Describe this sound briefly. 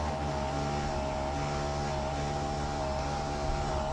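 Will-Burt Night Scan roof-mounted light tower's mast extending, its air compressor running with a steady whine.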